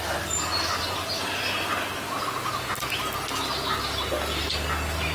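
A few sharp snips of small hand scissors cutting a seedling, about three seconds in and again near the end. Under them, birds chirp faintly over a low steady hum.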